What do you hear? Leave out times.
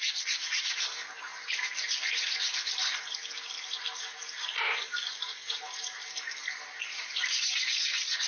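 Wet sanding a stone model by hand with 220-grit waterproof sandpaper under a running tap.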